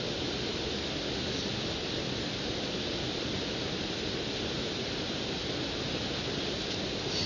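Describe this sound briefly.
Water pouring over a low concrete weir, a steady unbroken rush.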